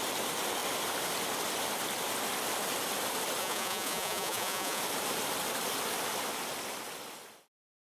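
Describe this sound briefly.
Waterfall.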